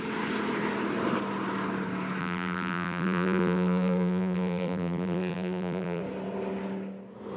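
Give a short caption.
High-performance sports cars at full speed on a race track, passing close one after another, about four passes each a sharp rush of engine and air with the pitch dropping as the car goes by. Between passes, engines at high revs are heard holding steady notes.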